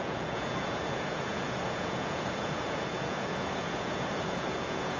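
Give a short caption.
Steady loud cabin noise inside a C-17 cargo aircraft's hold in flight, the even rush of its turbofan engines and airflow, with a faint high whine on top.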